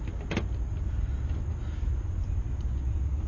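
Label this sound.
mortise lock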